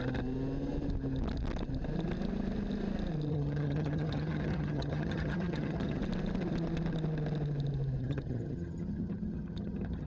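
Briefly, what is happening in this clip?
IAME X30 Junior 125cc two-stroke single-cylinder kart engine at full race load, recorded onboard. Its note climbs as it accelerates out of corners and drops each time the driver lifts and brakes for the next turn, several times over.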